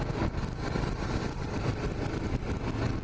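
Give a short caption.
Suzuki GZ250 motorcycle's single-cylinder engine running steadily at low speed while the bike is ridden.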